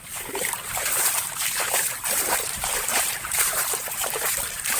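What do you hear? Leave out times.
Irregular splashing and sloshing of wet mud and water as a hand tool works soft, flooded paddy soil into a rice seedbed.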